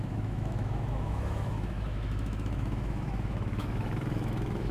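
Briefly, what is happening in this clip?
Motorcycle engine running steadily at low speed, heard from the rider's seat, with a steady low hum.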